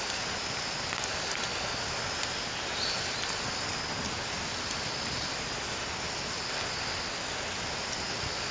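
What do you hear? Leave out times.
Insects chirring steadily at one high pitch.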